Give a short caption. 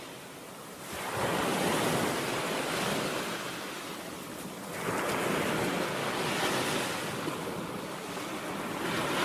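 Sea surf.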